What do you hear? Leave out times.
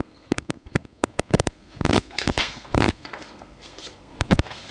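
Writing on a board: irregular sharp taps, with a few longer scratchy strokes as words are written out.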